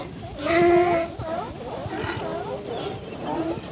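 California sea lions barking: many short calls from a crowd of animals overlap throughout, the loudest a longer, held bark about a second in.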